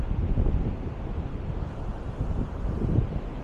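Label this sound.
wind and water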